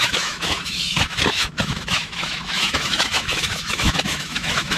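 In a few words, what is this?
pump sack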